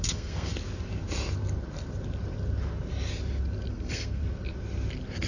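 A person eating stir-fried noodles with chopsticks: short airy slurps, about one a second, between bouts of chewing, over a steady low room hum.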